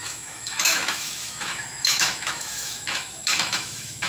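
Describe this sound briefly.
Irregular metal clicks and clinks of hand tools, a bottom bracket tool and an adjustable wrench, working on a bicycle's bottom bracket cup while a new sealed cartridge bottom bracket is being fitted and tightened.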